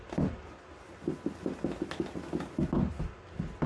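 Hands working a cardboard MacBook Air retail box, a series of irregular knocks and taps against the paperboard as the tight-fitting lid is worked loose.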